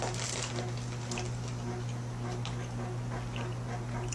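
A person chewing candy corn: faint mouth clicks and smacks, busiest about half a second to half a second in, over a steady low hum.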